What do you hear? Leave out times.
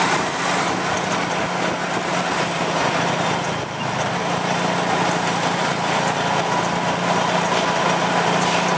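Small motorcycle engine pulling a tuk-tuk, running steadily at road speed as heard from the open passenger carriage, over the noise of surrounding street traffic.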